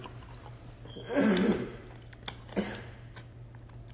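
A man chewing a pickle with open-mouthed lip-smacking, scattered wet clicks and crunches, and a short grunt-like vocal sound about one and a half seconds in.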